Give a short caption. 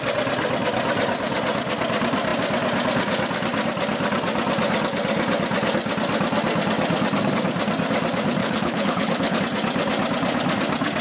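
John Deere styled AR tractor's two-cylinder engine running steadily at low speed, with a fine, even beat of firing pulses throughout.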